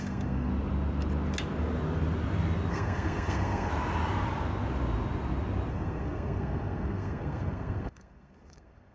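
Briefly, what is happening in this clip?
Steady outdoor traffic rumble.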